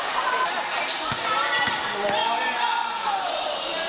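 Spectators chattering in a large covered basketball hall, with a few thuds of a basketball bouncing on the court about half a second apart in the middle.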